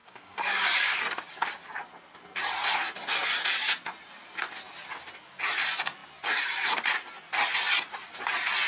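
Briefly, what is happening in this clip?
Steel knife blade stroked repeatedly against a leather strop clamped in a vise, honing the edge: rhythmic rubbing strokes.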